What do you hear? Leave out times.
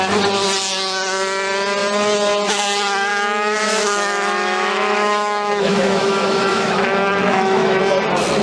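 Motorcycle engine revving hard and continuously.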